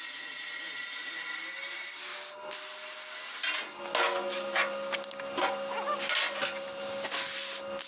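Handheld plasma cutter cutting a hole through the thin sheet steel of a fuel tank: a steady hiss with a faint hum underneath, stopping briefly twice, with scattered clicks in the middle.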